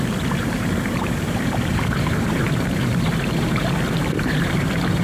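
Steady low hum and hiss of background noise, with a few faint small ticks and rustles and no distinct event.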